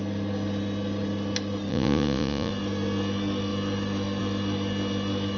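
Bosch stand mixer's motor running steadily with an even hum, turning the dough hook through flour, milk and yeast as bread dough begins to mix. A short click about one and a half seconds in, then a brief swell in the sound.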